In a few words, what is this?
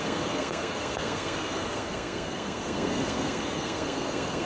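ambience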